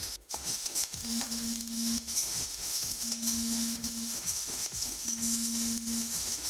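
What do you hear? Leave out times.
Sliced red onions going into hot oil in a stainless steel kadai and sizzling as they fry, with a steel spoon clicking and scraping against the pan as they are stirred.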